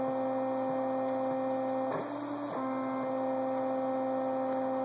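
Two unloaded stepper motors stepping through a lathe toolpath under Mach 3 control, giving a steady pitched hum. About two seconds in, the tone changes pitch for about half a second, then settles back.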